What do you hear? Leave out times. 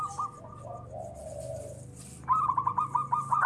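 Zebra dove (perkutut) cooing: phrase after phrase of quick staccato coos.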